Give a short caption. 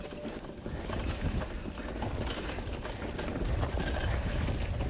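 Mountain bike rolling down a dirt and stone singletrack, heard close from a chest-mounted action camera: tyres on loose ground with a constant rattle and clatter of chain and frame.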